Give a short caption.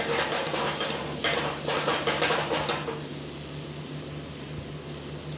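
Potatoes frying in oil in a nonstick frying pan on a gas burner.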